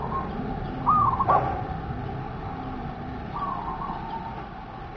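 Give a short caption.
Zebra dove (perkutut) cooing.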